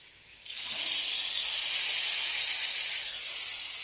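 Hot tempering oil with mustard seeds, shallots, dried red chillies and curry leaves poured into a pot of curry. It starts sizzling suddenly as it hits the liquid, about a second in, then slowly dies down. A sharp knock comes near the end.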